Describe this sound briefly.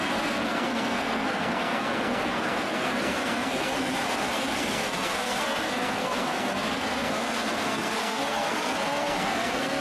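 A pack of midget race cars racing on a dirt oval, their engines revving up and down continuously through the turns, inside an enclosed arena.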